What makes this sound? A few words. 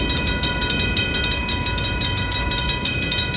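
crossing bell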